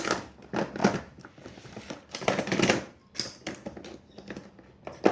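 Rummaging through small objects: irregular clicks, knocks and rustling as someone searches for and picks out a cotton swab.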